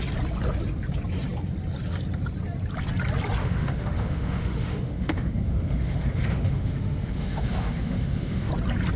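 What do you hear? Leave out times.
Seawater lapping and splashing against breakwater rocks over a steady low rumble.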